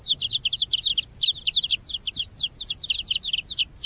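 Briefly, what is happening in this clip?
Baby chicks peeping.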